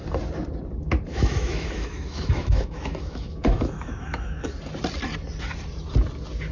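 Plastic collectibles being handled and set on a plastic turntable: a few short, light knocks and bumps with soft rustling between, the loudest knock about three and a half seconds in and another near the end.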